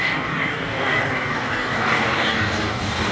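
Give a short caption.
Aero L-39 Albatros jet trainer flying overhead.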